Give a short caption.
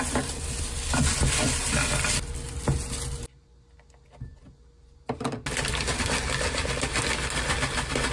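Gloved hands handling soy-sauce-marinated crabs: wet crackling with sharp clicks and taps of shell.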